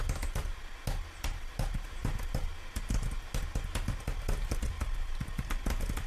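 Typing on a laptop keyboard: quick, irregular key clicks, several a second, over a low hum.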